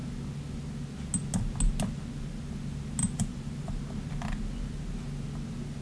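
A handful of sharp clicks at the computer, four in quick succession about one and a half seconds in and two more about three seconds in, over a steady low hum.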